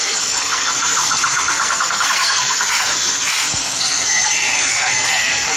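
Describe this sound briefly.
Wild birds and insects calling: a high insect chirp pulses steadily.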